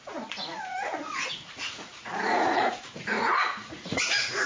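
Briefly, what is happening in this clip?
A litter of eight-week-old Chihuahua-cross puppies playing together, giving many short yips and barks in quick succession.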